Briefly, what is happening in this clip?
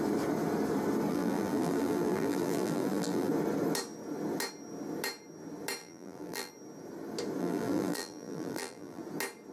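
Hand hammer striking a red-hot round steel bar on an anvil in four runs of quick blows, each blow ringing brightly off the anvil, with short pauses between runs.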